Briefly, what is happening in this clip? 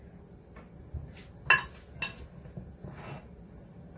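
Kitchenware being handled on a counter: four sharp clinks and knocks of a ceramic mixing bowl and a metal baking pan.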